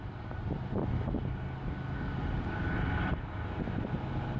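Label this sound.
diesel locomotive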